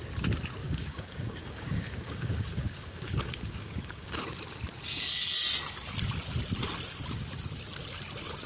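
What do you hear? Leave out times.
Water splashing and slurping as a dense crowd of fish gape and feed at the surface, over a low rumble.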